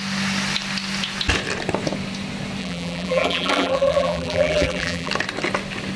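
Hot oil sizzling as peanut rice-flour crackers (peyek) deep-fry in a wok, with a spoon ladling oil over the batter. There is a single knock about a second in, and the sizzle fades about halfway through.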